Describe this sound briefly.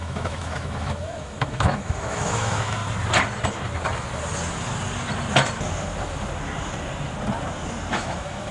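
Komatsu PC200 hydraulic excavator working: its diesel engine runs steadily under a scattering of sharp knocks and scrapes as the bucket breaks up and moves asphalt rubble.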